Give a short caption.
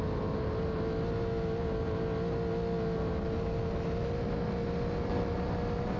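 Race truck engine heard on board. It starts with a low, steady drone.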